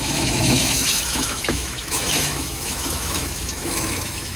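Water from a garden hose spraying and splashing, a steady rush.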